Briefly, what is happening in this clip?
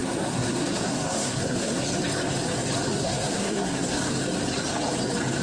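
Steady running water from an aquarium filter circulating the tank.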